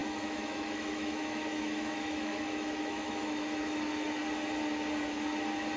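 Countertop blender running steadily at high speed, blending water with hemp seeds and oats into plant milk: a constant motor hum over a rushing churn.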